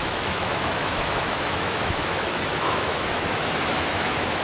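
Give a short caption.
Steady rush of water spilling and cascading down between large rocks, heard as an even, unbroken noise.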